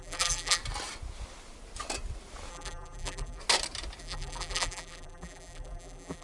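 Irregular sharp clicks and crunches, bunched in a few louder clusters, over a faint low rumble.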